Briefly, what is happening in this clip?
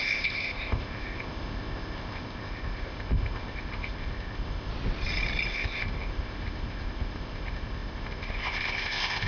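Water lapping against a kayak hull with light wind on the microphone.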